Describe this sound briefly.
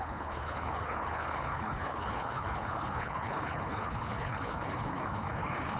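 Steady low background rumble and hiss, even throughout, with a faint low hum and no distinct knocks or tool sounds.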